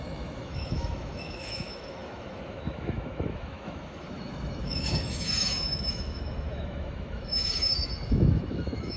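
Class 156 diesel multiple unit pulling out along the platform, its underfloor diesel engines giving a steady low rumble while its wheels squeal in short high-pitched bursts several times on the curving track. A loud low thump comes about eight seconds in.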